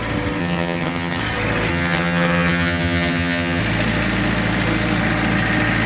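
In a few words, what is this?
tractor engine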